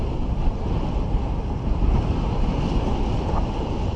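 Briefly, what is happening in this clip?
Wind noise on the microphone and water rushing and splashing along a Bic Bamba windsurf raceboard under sail, steady and loud.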